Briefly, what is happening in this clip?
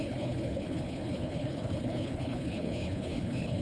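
Steady rush of air around the canopy of a Schweizer 1-34 glider on aerotow, mixed with the continuous drone of the tow plane's engine pulling it up.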